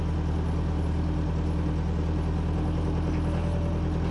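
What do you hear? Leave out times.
Deutz D 6806 tractor's air-cooled six-cylinder diesel running steadily while the tractor pulls a meadow drag across grassland, heard close up from the hood.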